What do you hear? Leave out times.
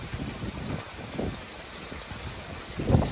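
Steady rain falling, with gusts of wind buffeting the microphone in short bursts.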